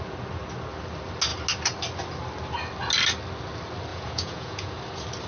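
A few light clicks and clinks of kitchenware being handled, a small dish and the pan, with the loudest cluster a little past halfway, over a steady low hum.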